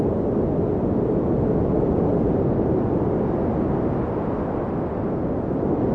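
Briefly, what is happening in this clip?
Strong windstorm: a steady low rushing of wind that swells and eases slightly, with a faint wavering howl.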